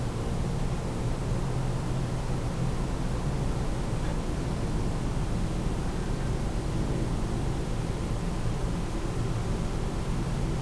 Sound effects > Vehicles
20250612-00h25 Albi Mosquito spray van - H5 XY upper window.
Subject : A truck spraying pyrethroid in the street due to someone catching the dengue fever in the area by an "asian tiger mosquito". Recorded from a first floor (GB) window. Date YMD : 2025 June night if 11-12 starting 00:25 (truck passes in front near 00:57) Location : Albi 81000 Tarn Occitanie France. Hardware : Zoom H5 XY. Weather : Clear sky, no wind. Processing : Trimmed and normalised in Audacity. Notes : There’s a parallel recording using a Zoom starting/finishing exact same time.
Albi, Tarn, street, Zoom-brand, June, spraying, 2025, anti-mosquito, 81000, field-recording, spray, ARS, pyrethroid, night, chemicals, truck, XY, H5, Altopictus